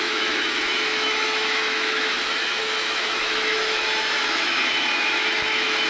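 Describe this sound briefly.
Hair dryer blowing steadily with a vacuum cleaner running underneath: an even rush of air over a constant motor hum and a faint high whine, unchanging throughout.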